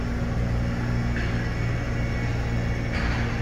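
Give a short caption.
Haas EC-630 horizontal machining center powered up with a steady low electrical hum.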